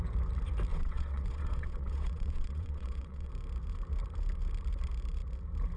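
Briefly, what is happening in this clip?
Dog scooter rolling fast over a gravel road, picked up by a camera mounted on its handlebar: a loud, steady, low rumble with no break.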